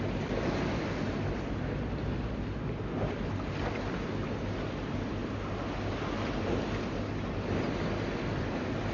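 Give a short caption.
Steady wind on the microphone mixed with sea water washing against the harbour pier.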